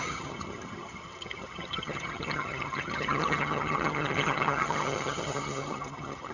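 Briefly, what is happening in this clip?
Scuba diver's regulator breathing heard underwater.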